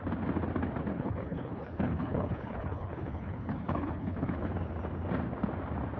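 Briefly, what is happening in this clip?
An aerial fireworks display: a continuous barrage of bangs and crackling bursts as many shells go off in quick succession.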